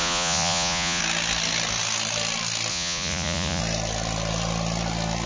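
John Deere 5210 tractor's three-cylinder diesel engine running steadily under heavy load as it drags two disc harrows through the soil. A deeper rumble comes in about three seconds in.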